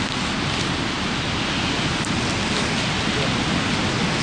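Steady low rushing noise from the beach, with one faint high click about two seconds in.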